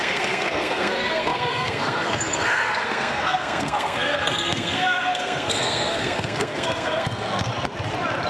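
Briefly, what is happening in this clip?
Footfalls and sneaker squeaks of players running on a hardwood gym floor, under steady shouting and chatter from players and spectators in a large sports hall.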